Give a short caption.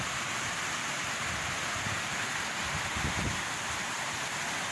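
Heavy rain pouring steadily onto flooded pavement, a dense, even hiss.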